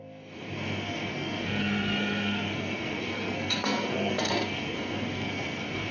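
A steady mechanical rumble with a constant low hum. About three and a half seconds in come two short, sharp clinks a little under a second apart.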